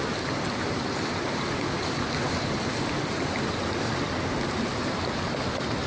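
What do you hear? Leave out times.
Minced meat and chopped onion sizzling in oil in a metal frying pan over a wood fire, with scattered small pops and crackles.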